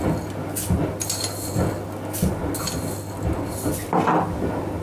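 A metal teaspoon clinks and scrapes in a small glass jar as whole coriander seeds are scooped out and tipped into the plastic bowl of an electric coffee grinder: a string of short, separate clinks, with a louder clunk about four seconds in.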